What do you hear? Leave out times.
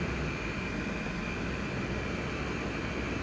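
Steady road and engine noise inside a moving car.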